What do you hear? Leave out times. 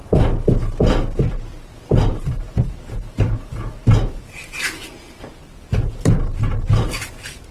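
Hand rammer with a metal foot packing foundry sand into a molding flask: dull thuds and scraping of sand in irregular bursts.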